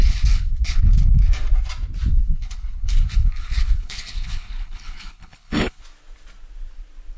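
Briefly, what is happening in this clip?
Acrylic scoring cutter drawn again and again along a plexiglass sheet against a clamped straightedge, making repeated scraping strokes to score it for snapping.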